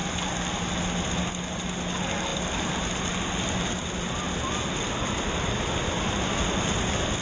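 Steady rush of falling, splashing water with a background murmur of voices, as in an indoor water park.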